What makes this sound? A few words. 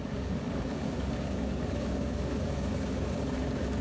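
combine harvester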